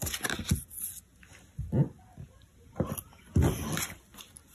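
Scattered light clicks, taps and a few soft thuds from a child handling a game card and a plastic Operation game board on a wooden table, the loudest thump about three and a half seconds in.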